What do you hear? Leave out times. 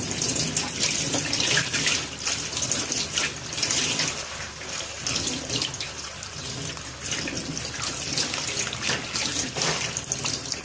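Running tap water and hands splashing and rubbing papaya leaves in a basin of water as they are washed.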